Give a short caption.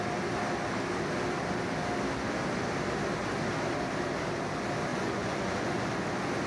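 Loud, steady industrial din of a running aluminium melting and holding furnace line: an even rushing noise with a few steady hums underneath, unchanging throughout.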